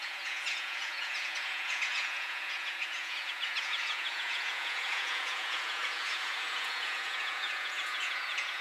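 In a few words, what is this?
traffic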